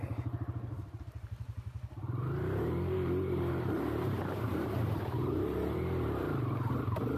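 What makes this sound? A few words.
motorcycle engine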